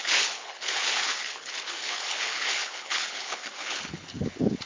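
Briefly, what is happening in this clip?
Rustling and crinkling of a cotton cloth being folded and wrapped around a stack of thin, dry Tiri flatbreads.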